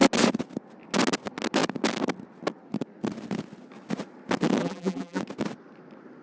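Grey suiting cloth being handled on a wooden cutting table: loud, crackly rustling in irregular bursts that stops a little past five seconds in.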